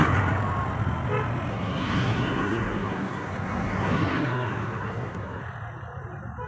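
Motorbikes passing close by on a road: a loud pass at the start, another about two seconds in and another about four seconds in, then the engine noise fades away.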